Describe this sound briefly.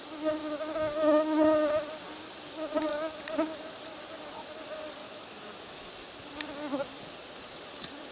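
A flying insect buzzing close to the microphone.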